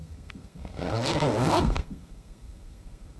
Sonido mientras se abre una cremallera. Sound of a zipper opening.
Zip, Cremallera, Zipper